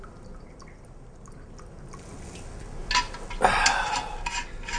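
Liquid poured from a metal hip flask into an enamel camp mug: a thin stream dribbling and splashing. It is faint at first, with sharper splashes in the second half.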